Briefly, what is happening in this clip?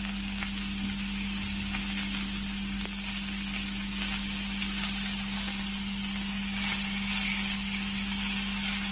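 Drumstick, brinjal and tomato pieces sizzling steadily as they fry in oil in an iron kadai.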